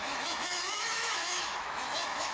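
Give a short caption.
Radio-controlled off-road buggy's motor running hard, a high buzzing whine that rises and falls in pitch with the throttle. It is loud as the car passes close.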